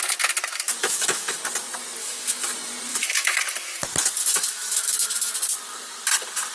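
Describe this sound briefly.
Socket ratchet clicking in quick runs as the 10 mm bolts holding a van's steel bulkhead are undone.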